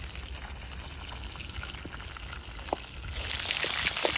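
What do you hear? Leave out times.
Knife chopping onions on a cutting board.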